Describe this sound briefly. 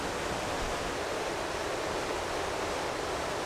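Waterfall: a loud, steady rush of falling water.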